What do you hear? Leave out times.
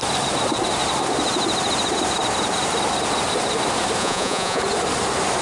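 Rural outdoor ambience: a high, rapidly pulsed trill comes and goes, with faint scattered clicks.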